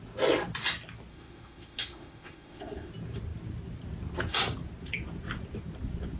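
Close-up eating sounds of boiled crawfish dipped in butter sauce: a few short wet smacks and clicks, the sharpest about four and a half seconds in, with soft chewing in between.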